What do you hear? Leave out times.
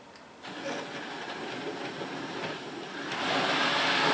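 00 gauge model locomotive hauling a rake of trucks along the track: its small electric motor whirring and the wheels rattling on the rails.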